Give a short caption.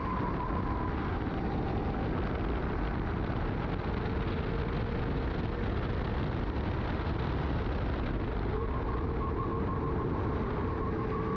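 Onboard sound of a racing kart's engine running at speed, its pitch rising and falling slowly as the kart accelerates and brakes through corners, under a steady rushing noise.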